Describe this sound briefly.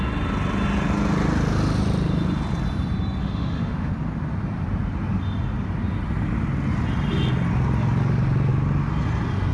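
Heavy road traffic passing close by: cars and motorcycles driving past with a continuous rumble of engines and tyres. Frequent short horn toots from different vehicles sound throughout.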